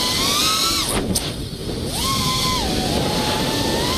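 Miniquad FPV racing quadcopter's brushless motors whining, the pitch following the throttle. The whine falls away about a second in as the throttle is cut for the drop, jumps back up about two seconds in on the catch, eases down as the throttle is backed off, then climbs slowly again.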